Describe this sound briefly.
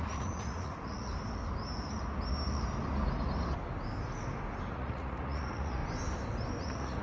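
Small birds chirping over and over in the background.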